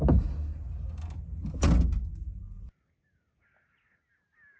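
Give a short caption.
Dry brushwood rustling and knocking as it is pushed into the back of a Lada 2104 estate, over a steady low rumble.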